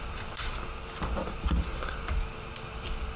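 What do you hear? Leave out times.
Small brass padlock worked with a 3D-printed plastic key: a few faint, sharp clicks as the shackle is pressed shut and the key turns it open again.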